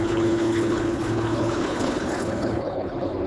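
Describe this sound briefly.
Heng Long 1/16 Tiger 1 RC tank on the move: its electric drive motors and plastic gearboxes whine steadily under a constant clatter of plastic tracks over logs and dry leaves.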